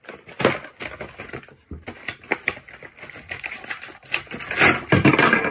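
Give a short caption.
Cardboard and plastic action-figure packaging being handled and opened.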